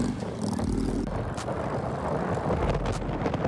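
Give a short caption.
Small motorcycle engine running under a rider and passenger in traffic.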